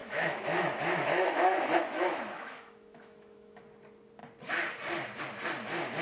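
Hand-held stick blender running in cold-process soap batter of oils mixed with lye water and coconut milk, its motor pitch wavering quickly as it churns. It stops for about two seconds near the middle and then starts again, as the batter is blended toward light trace.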